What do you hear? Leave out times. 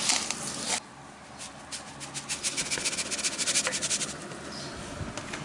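Hands rubbing and mixing grated boiled potato with powdered sago on a steel plate.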